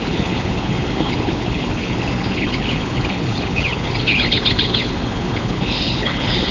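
Wild birds chirping and calling, with a quick run of chirps a little past the middle, over a faint steady high insect buzz.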